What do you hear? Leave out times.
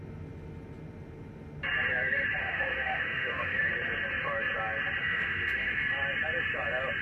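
Steady low hum in a tower crane cab, with a couple of faint clicks.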